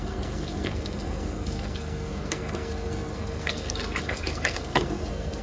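Liquid teak stain remover poured in a thin stream from a carton into a plastic bucket of water, trickling and dripping, with a few light clicks from handling the carton. A steady low hum runs underneath.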